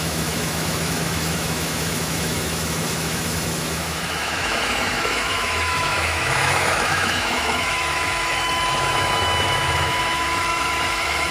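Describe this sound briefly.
Electric hand mixer running steadily, its beaters whipping bread pudding batter in a glass bowl.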